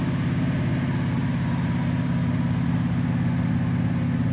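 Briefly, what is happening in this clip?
An engine idling steadily: a constant low hum with several steady tones that stays at the same level throughout.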